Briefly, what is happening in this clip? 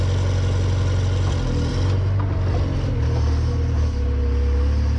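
Farm machinery engine running hard under load, its revs dipping and rising several times.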